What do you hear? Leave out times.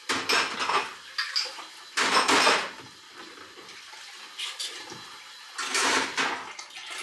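Water running from a kitchen tap in several short bursts while dishes and pots clink and knock in the sink.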